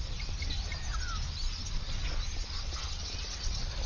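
Birds chirping here and there over a steady low rumble.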